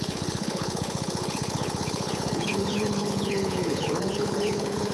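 Small engine running steadily with a fast, even thudding. Midway come two long calls that rise and fall, and a few short high chirps.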